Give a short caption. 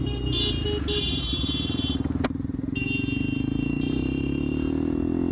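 Motorcycle engine running steadily under way, its note holding nearly level. Short high-pitched tones come and go above it.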